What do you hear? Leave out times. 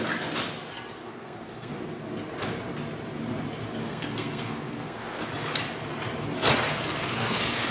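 Floor scraper machine driving its blade under ceramic tile and thinset mortar on a concrete slab: irregular surges of grinding and crunching as tile breaks up, with clinking of tile shards over a steady motor hum.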